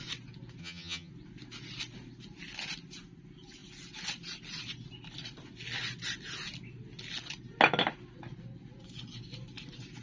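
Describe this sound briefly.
Sandpaper rubbed by hand back and forth along a wooden dowel, a dry scratchy hiss in repeated groups of strokes.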